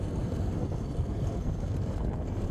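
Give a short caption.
Steady rush of wind on the microphone mixed with the noise of a vehicle driving along a paved road.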